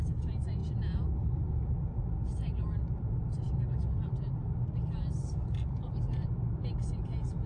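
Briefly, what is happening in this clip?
Steady low rumble of car road and engine noise heard from inside the cabin while driving, with voices talking over it.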